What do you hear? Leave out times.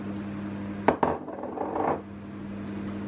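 A hand-held mesh sieve of flour knocked and tapped over a mixing bowl to sift it.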